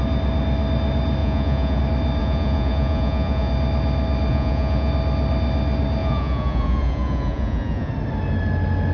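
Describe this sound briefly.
EMD SD40-2 locomotive's turbocharged two-stroke V16 diesel running under load.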